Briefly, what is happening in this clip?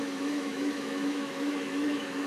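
Countertop blender motor running steadily, blending bananas, avocado, wild herbs and a little water into a smoothie.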